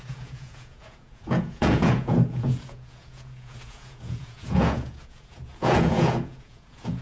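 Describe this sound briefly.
Handling noises of a metal hydraulic bottle jack on a steel workbench: knocks and scrapes as it is shifted, and a shop towel rubbing over it. These come in several short bouts.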